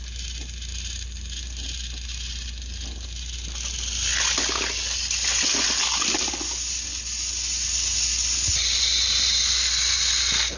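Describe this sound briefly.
Motors of battery-powered Thomas & Friends toy engines running as two coupled engines push against each other on plastic track, a steady whirring and rattling with a low hum underneath.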